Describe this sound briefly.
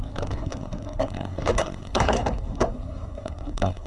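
Steel chain of a homemade mirror bracket clinking and rattling against the truck's door frame and bracket as gloved hands work it into a locking position. Irregular clicks and knocks throughout.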